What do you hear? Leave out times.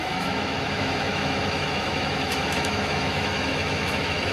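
Kearney & Trecker 2D rotary head milling machine running steadily, its motor and gearing giving a loud, even mechanical sound.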